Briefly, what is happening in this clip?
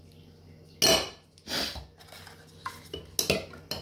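Metal spoon clinking and scraping against a glass jar while applesauce is spooned into small plastic cups, with plastic cups and lids knocked and set down on a countertop. The sounds come as scattered clinks and knocks with short quiet gaps between them.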